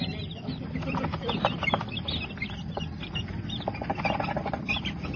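Young gamefowl chicks peeping: many short, high chirps that rise and fall, with scattered short clicks among them.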